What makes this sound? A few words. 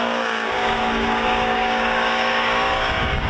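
car engine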